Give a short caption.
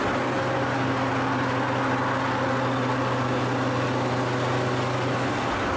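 Tuned Volvo 850 T5R's turbocharged five-cylinder engine heard from inside the cabin while driven hard.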